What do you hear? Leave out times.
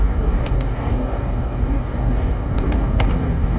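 Sparse, irregular clicks of typing on a computer keyboard over a low steady hum.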